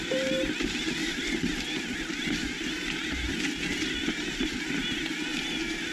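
Electric mountain bike rolling over a stone-paved mule track: steady rolling noise from the tyres on the rough stones, with frequent knocks and rattles from the bike.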